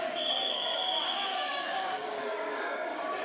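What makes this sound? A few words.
buzzer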